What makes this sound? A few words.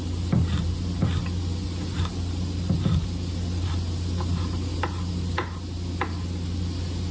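frying pan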